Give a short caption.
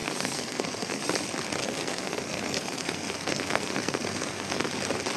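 Steady rain falling on a surface, an even hiss with now and then a brief sharper patter.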